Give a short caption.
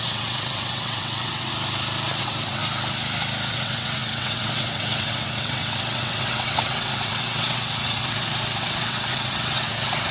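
MH610 power weeder's small engine running steadily while its rotary tines till the soil between banana plants.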